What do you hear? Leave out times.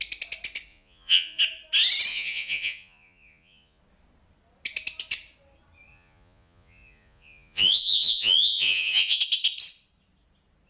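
Orange-headed thrush (anis merah) singing in full voice.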